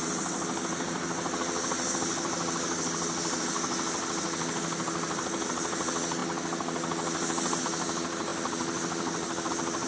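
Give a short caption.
Hospital helicopter running up for take-off.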